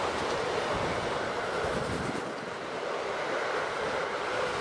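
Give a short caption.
A freight train of double-deck car-transport wagons passing close at speed.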